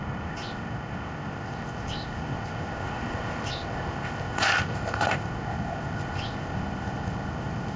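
A young Blue Bay Shepherd crunching through the bones of a raw rabbit rib cage, with two loud bone crunches about half a second apart a little past the middle.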